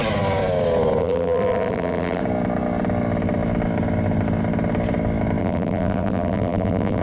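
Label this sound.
RC car engine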